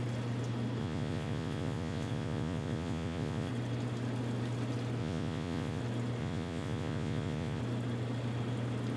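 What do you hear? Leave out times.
Wilton horizontal bandsaw running steadily as its blade feeds down through metal stock, coolant flowing over the cut: a constant motor hum under a wash of flowing coolant.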